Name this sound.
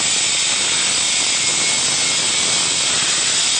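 wall chaser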